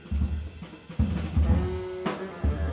Cologne, atelier concert - Köln, atelier concert
excerpt from a private concert, may 27, 2008.
dirk raulf, bass saxophone, and frank koellges, drums, playing a version of Thelonious Monk's "Well You Needn't".